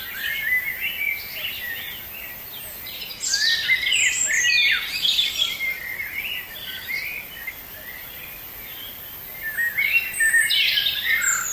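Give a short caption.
Wild birds singing and chirping in repeated bursts of short, overlapping calls.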